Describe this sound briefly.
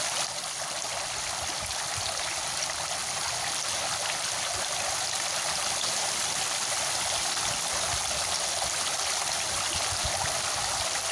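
Steady rush of flowing water, an even hiss without a break.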